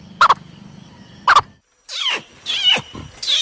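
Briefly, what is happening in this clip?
Purple frog calling.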